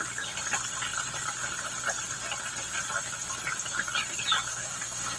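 Broth simmering in a wok, faint scattered bubbling pops over a steady low hiss.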